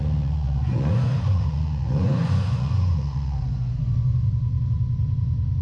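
Subaru EJ20 turbo flat-four engine running, blipped up twice about one and two and a half seconds in, then settling back to a steady idle. It runs smoothly on its freshly rebuilt coil pack connector wiring, showing the repair works.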